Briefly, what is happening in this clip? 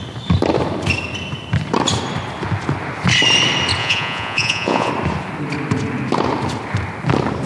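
Tennis rallies on an indoor hard court.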